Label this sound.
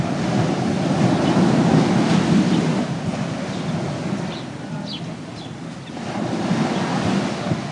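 ocean surf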